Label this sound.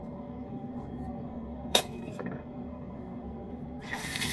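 spoon and tin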